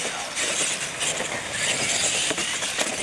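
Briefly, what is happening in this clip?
Radio-controlled scale monster trucks racing across concrete, their tyres and chassis rattling over ramps and obstacle mats, with several sharp knocks as they hit ramps and land.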